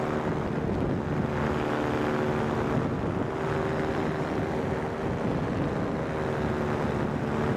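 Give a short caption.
Powered parachute's engine and pusher propeller running steadily, its pitch wavering up and down a little, while the craft descends to the runway and touches down.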